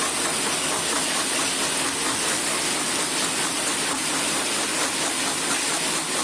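Shanbao PE 250×400 jaw crusher running, a loud steady mechanical hum with a dense rattling clatter over it.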